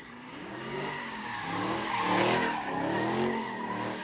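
A car doing donuts in tyre smoke: the engine revs up and down several times over screeching tyres, loudest around the middle.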